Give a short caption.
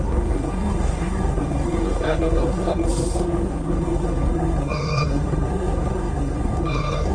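Truck's reverse-gear warning beeper beeping repeatedly over the steadily idling engine, sounding because reverse is selected while the newly replaced clutch master and slave cylinders are checked.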